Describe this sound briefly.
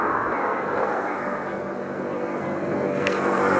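Road vehicles passing close by: tyre and engine noise swells and fades.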